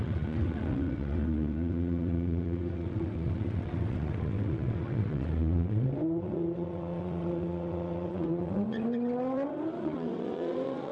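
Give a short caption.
Nissan GT-R twin-turbo V6 and Ford Mustang GT 5.0 V8 drag racing: both hold steady revs at the staging line.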